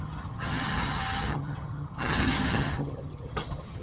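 Paper tinder being torn by hand: two rasping tears of about a second each, followed by a single sharp click.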